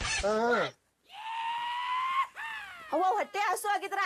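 A short loud spoken burst, then after a brief gap a long, high-pitched shouted cry held for over a second and rising slightly in pitch, which trails off in falling slides before ordinary talk resumes.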